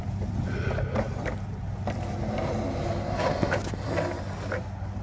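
Extension ladder being slid up against a pole, its upper section giving a few scattered clicks and scrapes as it rises, over a steady low rumble.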